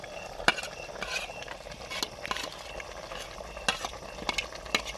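A metal serving spoon scraping and knocking against a plate several times as chopped coriander is pushed off it into the pot, over the steady sizzle of chicken stew simmering.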